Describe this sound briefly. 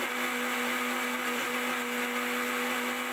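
Electric mixer grinder running steadily at full speed, its motor whining at one constant pitch as it blends chopped bitter gourd and tomato with water into juice.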